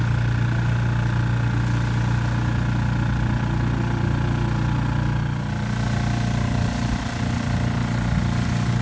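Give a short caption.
Bitimec single-brush power wash machine running with a steady, pitched mechanical hum as its brush works along the side of a motorhome.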